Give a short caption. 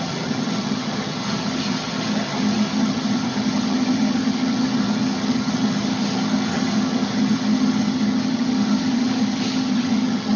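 Steady, unbroken drone of a vacuum pump running, such as a helium leak detector's pump, with a strong low hum.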